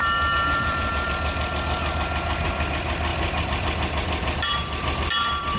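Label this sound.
bell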